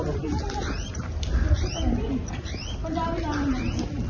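A bird calling repeatedly, a string of short rising chirps about two a second, over voices in the background.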